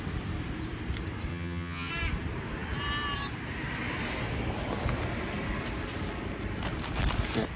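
A crow cawing twice, about two and three seconds in, each call drawn out and falling in pitch at the end, over a steady low background rumble. A few soft clicks come near the end.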